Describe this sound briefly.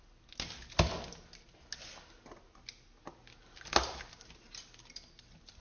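Pliers tearing spot-welded nickel strips off the 18650 cells of an e-bike battery pack.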